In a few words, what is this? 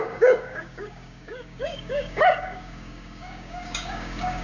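dog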